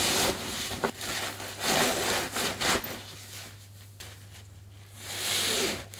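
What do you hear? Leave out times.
Nylon backpack fabric and stuff sacks rustling and crinkling in irregular swishes as gear is packed into the pack by hand.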